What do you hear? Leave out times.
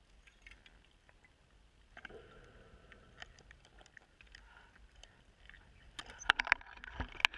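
Underwater scuba breathing through a regulator, with exhaled bubbles gurgling in two or three bursts.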